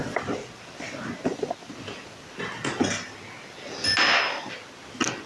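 Light handling noise of fabric and a cloth tape measure being laid out. There are a few small clicks and knocks at the start, a brief rustle about three and a half seconds in, and one sharp click near the end.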